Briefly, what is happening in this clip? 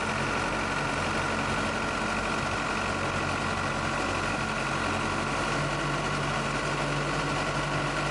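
A digger derrick truck's diesel engine runs steadily as its hydraulics raise the boom, with a steady high-pitched whine on top.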